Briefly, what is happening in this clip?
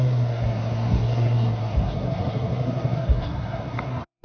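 Car engine running, with a steady low note.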